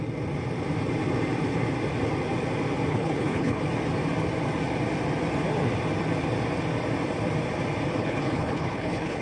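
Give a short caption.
MSR XGK EX expedition stove with a noise-damper cap fitted.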